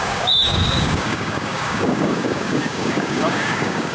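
One short referee's whistle blast about half a second in, over wind buffeting the microphone and faint shouts from players on the pitch.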